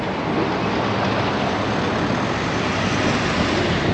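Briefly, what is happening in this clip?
Car driving along a paved road: steady tyre and wind noise, with wind buffeting the microphone.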